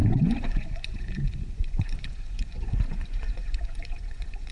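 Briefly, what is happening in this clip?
Underwater sound picked up by a camera in a waterproof housing: a steady low rumble of moving water.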